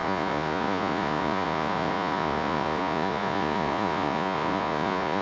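80-year-old Axelson heavy-duty gear-head engine lathe running steadily, a constant gear-drive hum with several steady tones, while turning a thin drill-rod workpiece against a follow rest.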